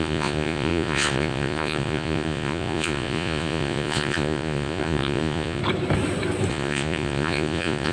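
Close-up eating sounds: a person chewing nasi lemak, with small clicks and scrapes of a spoon against the banana leaf and paper wrapper, the sharpest pair about four seconds in. A steady low hum sits underneath.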